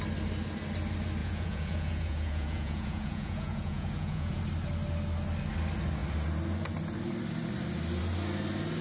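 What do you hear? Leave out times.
2009 GM heavy-duty 6.0L gasoline V8 running.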